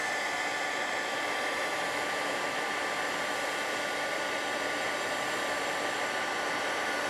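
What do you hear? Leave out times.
Handheld craft heat tool blowing steadily, a rush of air over a steady motor whine, as it dries wet watercolor paint on a card panel.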